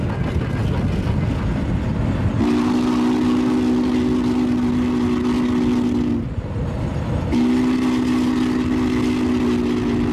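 Spokane, Portland & Seattle 700, a 4-8-4 steam locomotive, running, then sounding its steam whistle in two long blasts, several notes at once; the first comes about two and a half seconds in and the second about seven and a half seconds in.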